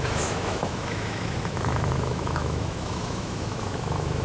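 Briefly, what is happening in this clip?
Domestic tabby cat purring steadily close up, a low continuous rumble.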